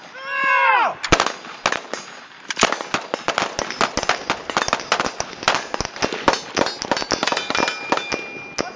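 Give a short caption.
Rifle fire from several shooters.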